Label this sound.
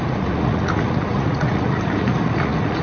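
tea pouring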